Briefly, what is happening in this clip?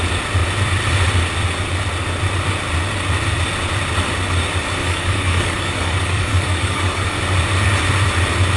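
Go-kart engine running steadily under way, with rushing noise, heard from a camera mounted on the kart.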